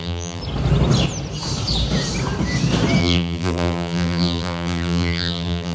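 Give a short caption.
Birds chirping and whistling in an aviary.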